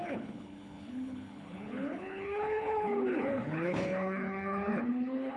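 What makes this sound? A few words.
cow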